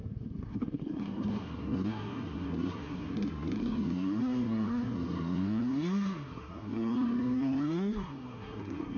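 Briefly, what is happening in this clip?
Yamaha YZ125 two-stroke dirt bike engine revving up and down over and over while being ridden, its pitch climbing and dropping again and again with the throttle and gear changes.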